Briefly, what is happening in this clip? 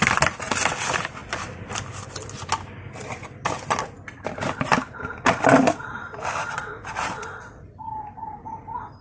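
Cardboard smartphone box and its inner trays being handled and unpacked: sharp knocks and clicks as parts are lifted out and set down, with rustling of cardboard and packing in between.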